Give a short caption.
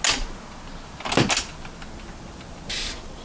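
Scattered sharp clicks and knocks as a hand handles hard-plastic cordless power tools hanging on a pegboard. The clicks are irregular, several in all.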